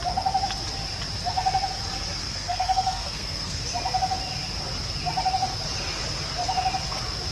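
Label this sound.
bird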